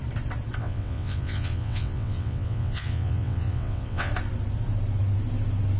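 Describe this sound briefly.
A metal utensil clinking and scraping against a stainless steel plate as mayonnaise is scooped and spread on bread slices.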